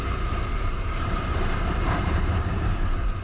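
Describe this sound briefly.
Bajaj Dominar 400's single-cylinder engine running under way, its pitch shifting now and then with the throttle, mixed with wind noise on the microphone.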